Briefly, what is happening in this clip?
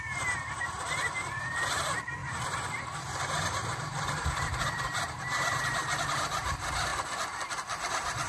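Small electric motor and gearbox of an RC scale crawler whining steadily as the truck crawls up a loose dirt slope.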